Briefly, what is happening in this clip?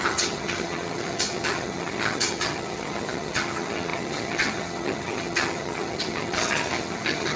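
Hotpoint tumble dryer running: a steady motor and drum hum as the clothes tumble, with irregular light clicks and knocks from the load hitting the drum.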